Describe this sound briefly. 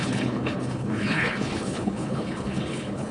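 Close chewing of a crunchy breaded fried chicken sandwich, with irregular soft crackles and mouth clicks. Under it runs a steady low hum from the parked car.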